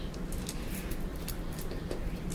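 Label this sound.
broom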